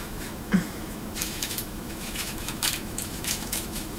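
Small clear plastic storage box handled: a sharp click at the start and a smaller knock just after, then faint, scattered light ticks from the box and the tiny resin diamond-painting drills inside it.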